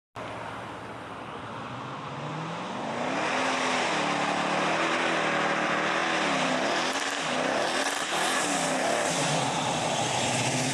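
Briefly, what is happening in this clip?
1967 Chevelle doing a burnout: the engine comes up and revs hard, swinging up and down, while the rear tyres spin and squeal.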